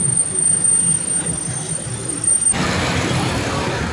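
A steady low rumble of vehicle noise, with a thin high whine that cuts off suddenly a little under three seconds in, after which a brighter hiss comes in.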